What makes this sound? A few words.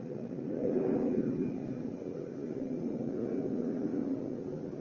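airplane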